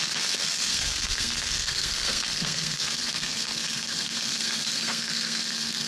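Water steaming and sizzling on a hot Blackstone griddle top under a stainless melting dome, around a sausage patty with cheese slices. A steady hiss with scattered crackles: the trapped steam is melting the cheese.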